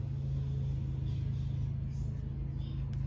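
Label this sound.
hum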